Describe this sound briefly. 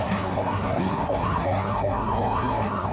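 Diesel-hydraulic DH2 'Wadloper' multiple unit running on the move, a steady low engine drone under rolling noise.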